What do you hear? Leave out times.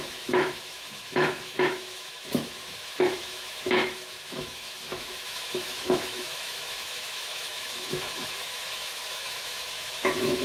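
Knife chopping jalapeño and piri-piri chilies on a cutting board.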